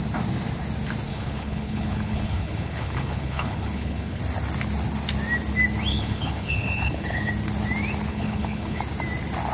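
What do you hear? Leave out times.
A steady high-pitched insect chorus (crickets) over a low hum.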